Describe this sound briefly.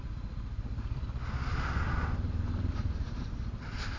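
Honda CB500X's parallel-twin engine running steadily at low revs while riding a dirt road.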